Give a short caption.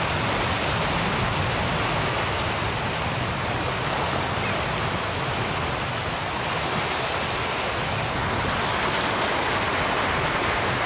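Small waves from the bay washing in over a shallow sandy shore.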